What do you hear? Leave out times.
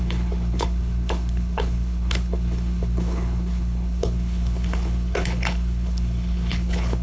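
White slime being kneaded and squeezed by hand in a glass bowl, giving irregular sharp pops and crackles as trapped air pockets burst, over a steady low electrical hum.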